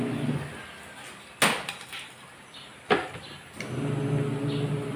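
Two sharp knocks of tableware or hands on the table, about a second and a half apart, over a steady low hum that drops away early and comes back near the end.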